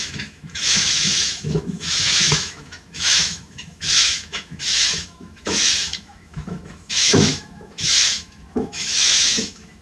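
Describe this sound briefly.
Close-up eating sounds of horned melon (kiwano) pulp and seeds.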